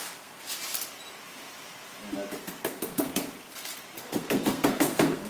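Wet slaps and taps as water is put onto clay in a hand tile mould and worked over its surface. A few taps come early on; from about two seconds in, a quick irregular run of slaps builds to its loudest near the end.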